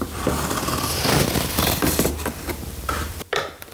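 Corrugated cardboard being pressed, rubbed and handled, with scratchy pencil strokes on the cardboard as a guide line is drawn; irregular rustling and scraping.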